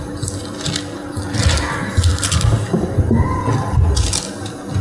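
Soft rustling of paper with scattered small clicks and a few low knocks: Bible pages being turned as a congregation looks up a passage.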